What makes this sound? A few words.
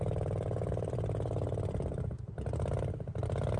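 boat engine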